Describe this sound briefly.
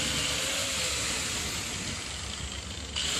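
Small handheld power tool running at high speed while cutting PVC pipe, with a steady whine.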